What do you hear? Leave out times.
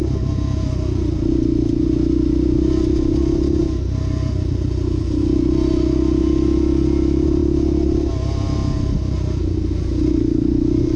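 ATV engine running hard on a dirt trail.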